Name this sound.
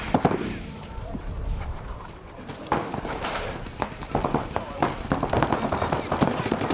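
paintball marker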